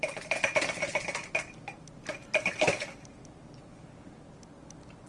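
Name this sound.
can and mug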